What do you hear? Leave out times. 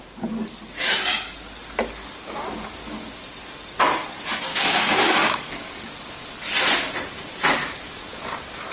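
HGH15 linear guide carriages being slid onto their steel rails and the C-Beam assembly moved about on a wooden workbench: a series of metal sliding scrapes, clicks and knocks.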